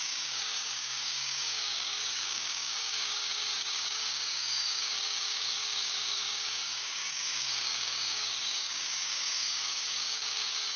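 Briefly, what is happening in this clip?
Angle grinder with a flap disc running steadily, sanding down wooden knife-handle scales.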